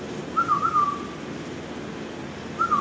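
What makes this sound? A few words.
whistling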